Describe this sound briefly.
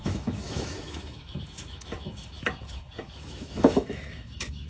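Light, irregular metallic clicks as a piston is rocked by hand in its bore, the piston knocking against the cylinder wall: the sign of piston slap.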